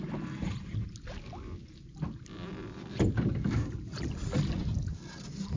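Knocks and handling noises in a small wooden-oared rowboat, with one sharp knock or click a little past halfway.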